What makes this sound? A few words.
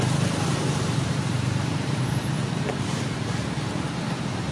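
vehicle engine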